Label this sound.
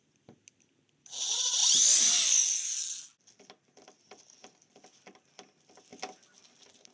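electric drill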